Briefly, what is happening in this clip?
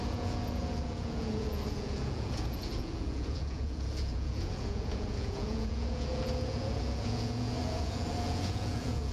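On-board sound of a Volvo B7TL double-decker bus on the move: a heavy rumble from its six-cylinder diesel and ZF automatic gearbox, with a steady whine from the cooling fan, the so-called 'Hoover' sound.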